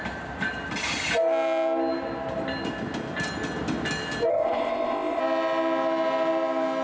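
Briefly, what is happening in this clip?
Norfolk Southern diesel locomotive's multi-note air horn sounding long, long, short, long, the grade-crossing signal, as the lead units pass. Between the blasts the locomotives' diesel engines run and the wheels clack over the rails.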